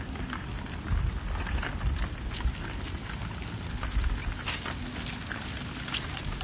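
Children's bicycle rolling slowly over rough concrete while being pushed: faint, irregular ticks and light rattling from its small wheels and fittings over a low rumble.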